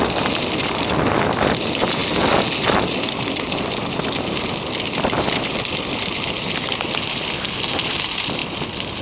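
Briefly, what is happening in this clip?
Wind buffeting the microphone over the rolling rumble of riding fast along an asphalt path, with many small rattling clicks.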